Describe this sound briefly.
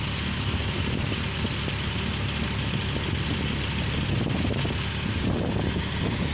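Steady hum of road traffic and idling vehicles.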